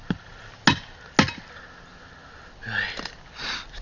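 A Cold Steel bowie knife chopping into a stick on a frozen wooden stump: two sharp chops about half a second apart, with a lighter tap just before. Softer noise follows near the end.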